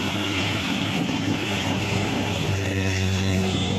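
Heavy diesel trucks, Tata Signas, driving past close by: a steady low engine drone with tyre noise that swells as a truck passes, and a thin high whine for about a second near the end.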